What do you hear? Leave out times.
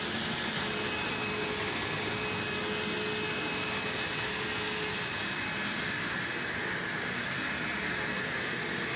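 Vax HF1400 upright vacuum cleaner and carpet washer, its 1400-watt suction motor running and brush roll turning as it is pushed over carpet: a steady whine over a rush of air.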